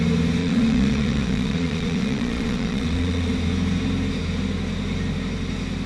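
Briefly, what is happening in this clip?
Car engine running in a workshop with a steady low rumble that swells and drops a few times.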